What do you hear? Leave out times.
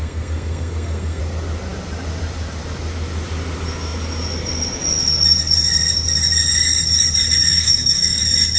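A passenger train moving along a station platform, with a steady low diesel rumble.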